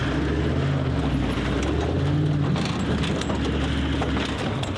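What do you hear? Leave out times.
Toyota LandCruiser engine working under load while towing a camper trailer up a muddy, rutted track, its revs rising and falling again and again.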